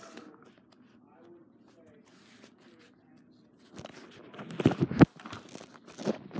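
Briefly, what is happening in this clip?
A sheet of paper being handled close to the microphone.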